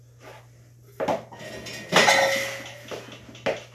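Loaded barbell and weight plates clanking against the steel power rack as the lifter settles under the bar for a bench press: a knock about a second in, one loud ringing metal clank about two seconds in, and a lighter knock near the end.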